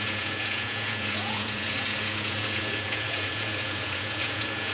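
Green capsicum frying in a little oil in a kadhai on a gas stove: a low, steady sizzle, with a steady low hum underneath.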